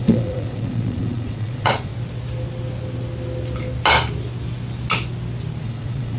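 Vegetable peeler shaving a soft bar of recycled soap: four short scrapes, the loudest about three and a half seconds in, over a faint steady hum.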